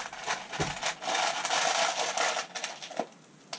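Loose 1¼-inch metal deck screws rattling and clinking together in the hand, stopping about three seconds in; two single small clicks follow.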